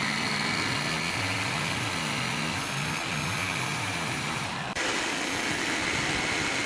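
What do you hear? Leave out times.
Corded electric jigsaw running steadily as it saws through a wooden board along a curved line.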